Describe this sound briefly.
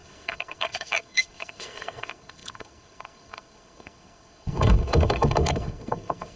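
Rustling and handling noises of a person getting up in a truck-bed camper.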